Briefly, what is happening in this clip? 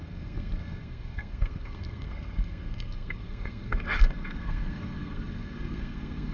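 Toyota 4Runner's engine running steadily at low revs as the truck crawls over rocks.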